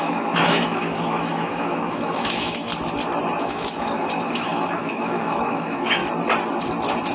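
Lumps of charcoal in a forge fire clinking and crackling as they are poked and stirred with a metal rod, with a few sharp clicks over a steady hiss.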